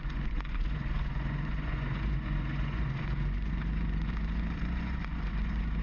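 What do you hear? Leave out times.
Dirt bike engine running under way on a rough trail, heard loud and close from a camera mounted on the bike, over a steady rush of noise.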